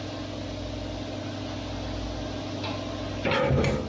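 Winery bottling machinery running with a steady, even hum. A brief loud clunk comes about three and a half seconds in.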